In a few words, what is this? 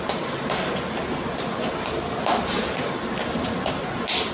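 kitchen handling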